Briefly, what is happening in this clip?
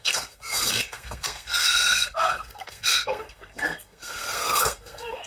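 Close-miked slurping and sucking at braised pork bones, with wet lip smacks.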